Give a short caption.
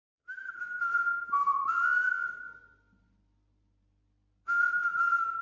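A person whistling a short tune in four phrases, with brief pauses between them.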